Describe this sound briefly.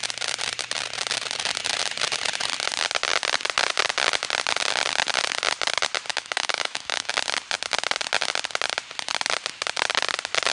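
Ground fountain firework, Red Rhino's 'Hey There', spraying sparks.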